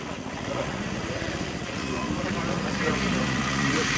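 A vehicle engine running steadily close by, growing louder through these seconds, with voices talking over it.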